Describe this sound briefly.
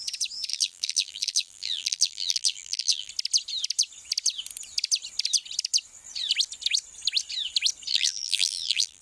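Bar-winged prinia (ciblek) singing: fast runs of high, rapid chirping notes with brief pauses between runs.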